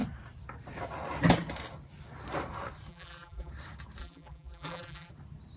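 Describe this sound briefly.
A few faint clicks of small metal jewellery findings and pliers being handled as a chain link is closed.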